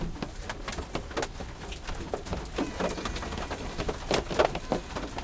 Cat meows when it rains
After I arrived home my cat was already waiting for me meowing at the front door